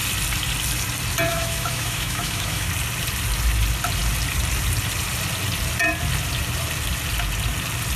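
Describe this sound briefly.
Scallops sizzling in melted butter in a cast-iron skillet, a steady frying hiss. Metal tongs click against the pan a few times as the scallops are flipped.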